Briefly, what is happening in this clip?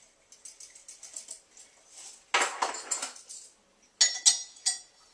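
A metal tablespoon clinking and tapping against a seasoning container in several quick clusters while dry Creole seasoning is measured out.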